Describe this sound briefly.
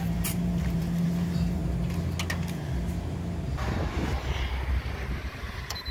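A steady low machine hum with a few sharp clicks and knocks.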